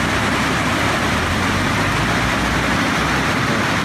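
Steady rush of a mountain stream flowing over small rocky cascades.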